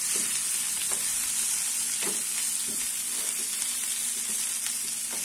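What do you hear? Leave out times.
Fresh mint and coriander leaves sizzling in hot oil in a nonstick pan while they are sautéed until wilted. A steady hiss runs throughout, broken by irregular soft scrapes and knocks as a wooden spatula tosses the leaves.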